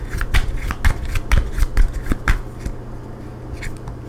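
A deck of tarot cards being shuffled by hand: a quick run of sharp card flicks, about three or four a second, that stops about two and a half seconds in, leaving only a few faint clicks.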